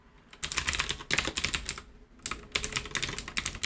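Typing on a computer keyboard: quick runs of keystrokes in several bursts with short pauses, starting about half a second in.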